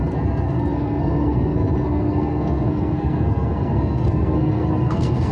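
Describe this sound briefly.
Steady engine and road rumble heard from inside a moving vehicle's cab on a wet highway, with a faint steady hum under it.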